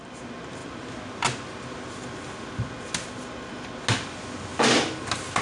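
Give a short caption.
Sharp, irregular clicks and knocks as the plastic and metal bottom case of an HP 245 G8 laptop is pressed and snapped into place by hand. The laptop knocks on the desk as it is turned over.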